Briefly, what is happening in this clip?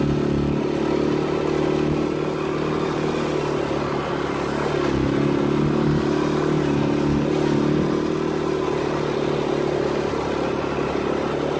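CFMOTO ATV engine running as the quad is ridden, its note rising and falling with the throttle.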